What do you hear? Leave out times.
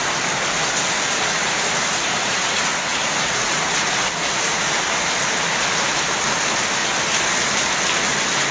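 Heavy rain falling steadily on a swimming pool and wet paving, a dense even hiss.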